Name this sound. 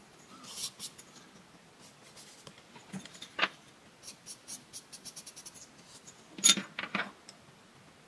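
pencil on paper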